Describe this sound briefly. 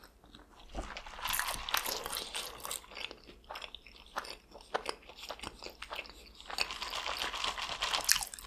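Close-miked biting and chewing of a McDonald's sandwich.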